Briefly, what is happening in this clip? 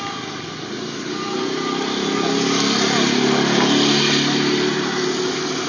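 A motor vehicle engine passing.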